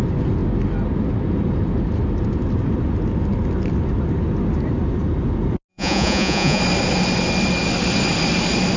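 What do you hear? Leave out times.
Steady low rumble of a jet airliner cabin in flight.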